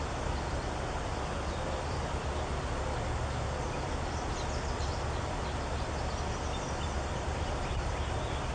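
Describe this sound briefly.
Steady outdoor background noise with a low rumble, and a few faint, short high-pitched bird calls scattered through it.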